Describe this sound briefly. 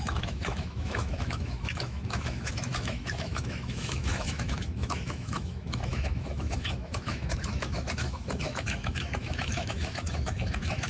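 Golden snub-nosed monkey chewing orange close to the microphone: a dense run of wet clicks and smacks over a low rumble.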